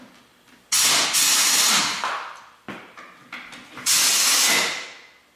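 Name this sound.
impact wrench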